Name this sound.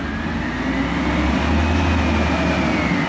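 garbage truck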